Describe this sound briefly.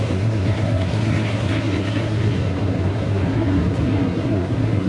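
CSX double-stack intermodal freight train passing.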